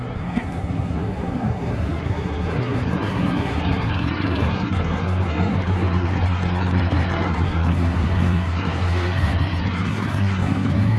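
Morris Minor cars driving slowly past, a small four-cylinder engine running with a steady low hum that grows gradually louder as one comes close.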